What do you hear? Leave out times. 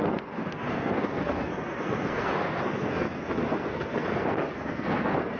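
Wind rushing over a helmet-camera microphone while a horse gallops.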